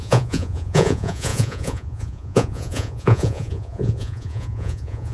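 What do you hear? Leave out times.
Irregular clicks, clinks and knocks of hands working loose and handling the metal ceiling assembly of an RV rooftop air conditioner, over a low steady background rumble.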